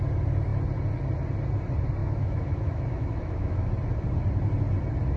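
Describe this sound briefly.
Steady low rumble inside a car's cabin, with no breaks or sudden sounds.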